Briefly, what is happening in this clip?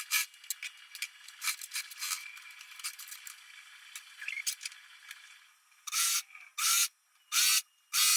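Fabric being handled, with small clicks and scrapes.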